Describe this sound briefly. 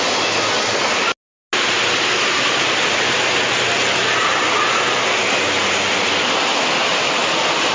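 Loud, steady rush of churning water-park pool water, close to the phone's microphone.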